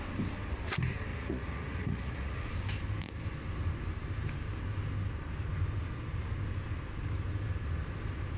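Steady low rumble of a metro train at a station, with two sharp clicks, about half a second in and about three seconds in.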